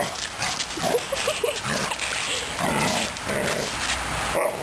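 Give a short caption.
Newfoundland puppy giving several short, playful barks as it goes after a push broom, over the scrape of the broom's bristles on concrete.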